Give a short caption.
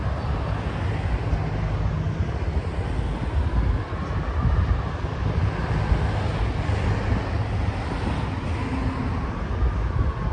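Road traffic on a city riverside road.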